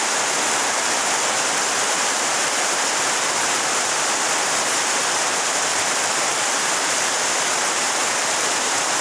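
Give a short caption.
Heavy rain pouring down onto a pond and the surrounding vegetation, a loud, dense, unbroken hiss of water.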